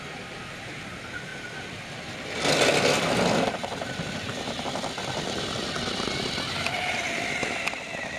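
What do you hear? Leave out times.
Battery-powered Trackmaster toy train motor whirring along plastic track with a faint wavering whine.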